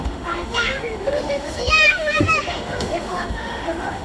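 Children's high-pitched voices calling and chattering, with other people's voices murmuring in the background.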